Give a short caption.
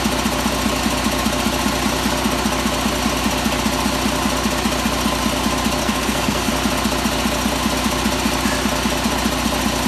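2012 Detroit DD13 inline-six diesel engine running steadily at idle on a test stand, with an even rapid pulse and no revving.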